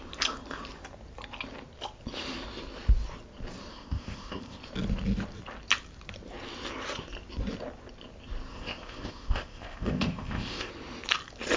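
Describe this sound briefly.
Close-miked mouth sounds of eating: chewing and biting food, with irregular sharp clicks and a few low thumps.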